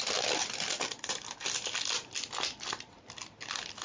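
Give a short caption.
Plastic wrapping being torn off a tube of body cream and crumpled by hand.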